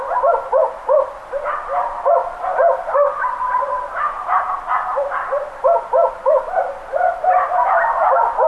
Largu, 01.Nov.2008 - 10:00pm
Romania